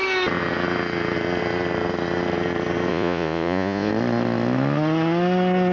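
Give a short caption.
Model airplane engine passing overhead with a falling pitch.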